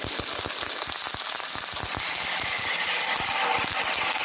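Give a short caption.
Electric arc welding on steel: the welding arc keeps up a steady crackling sizzle.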